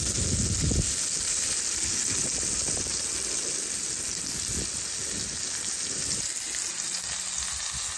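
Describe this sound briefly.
Ribeye steak frying in hot bacon grease in a cast-iron skillet: a steady sizzle.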